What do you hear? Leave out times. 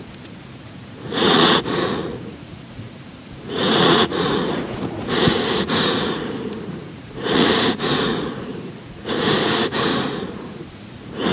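A dozing dog breathing close to the microphone.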